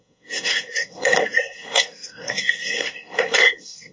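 A plastic Play-Doh tub being handled and its snap-on lid pried open. There is a run of plastic clicks and scrapes, with the sharpest clicks about one and a half seconds in and again near the end.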